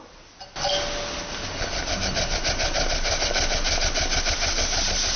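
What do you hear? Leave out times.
Powdered sugar being sifted through a fine metal mesh sieve, the sieve tapped by hand in a quick steady rhythm that makes a soft rasping.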